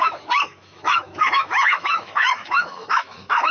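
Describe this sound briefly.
Many dogs barking and yipping at once, their barks overlapping almost without a break.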